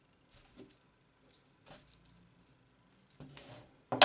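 A Kiev 88 medium-format SLR body being handled and turned over by hand: scattered small clicks and rubbing of its metal parts, then one loud clunk near the end.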